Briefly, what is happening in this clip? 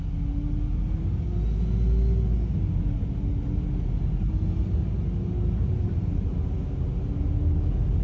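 Wright StreetLite single-decker bus under way: a steady low rumble of engine and road, with a drivetrain whine that rises and falls in pitch several times as the bus speeds up and slows down.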